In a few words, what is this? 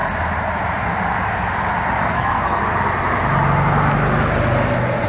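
traffic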